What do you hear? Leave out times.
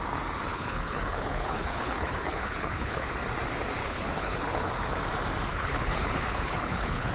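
Traffic on a rain-soaked road: cars and motorcycles passing with a steady hiss of tyres on wet asphalt, over falling rain.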